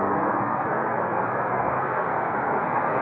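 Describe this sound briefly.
Boeing 757 freighter on final approach with its gear down: a steady jet-engine rush at constant loudness.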